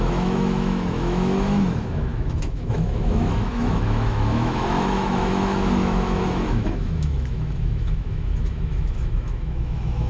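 Nissan 240SX drift car's engine heard from inside the cabin, revving up and down several times as the car rolls along, then settling to a lower, steadier note for the last few seconds.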